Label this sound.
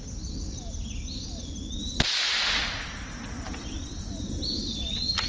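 gunshot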